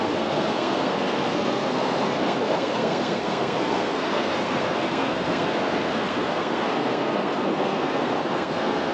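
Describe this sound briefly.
Steady rush of surf breaking along a sandy beach, an even hiss with no pauses.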